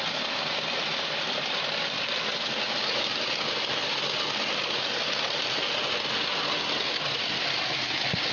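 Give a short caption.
Automatic rice washing machine running steadily, its motor humming while wet rice and water gush from the outlet pipe and splash into a tub of water.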